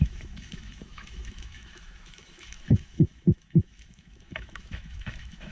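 Underwater ambience picked up by a camera housing: steady faint crackling, with a low thump just after the start and a quick run of four low thumps about two and a half seconds in.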